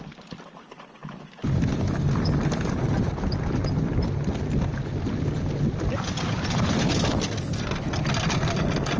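A sled-dog team pulling a wheeled training cart over a dirt forest trail: the cart rumbles and rattles loudly, with wind buffeting the microphone. It starts abruptly about one and a half seconds in, after a quiet stretch.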